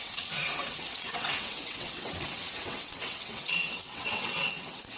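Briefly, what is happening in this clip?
Chopped garlic and onion sizzling in hot oil in a pot.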